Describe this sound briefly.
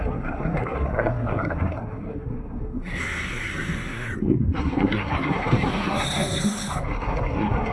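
Scuba diver breathing through a regulator.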